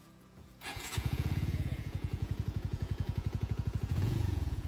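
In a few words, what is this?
motorcycle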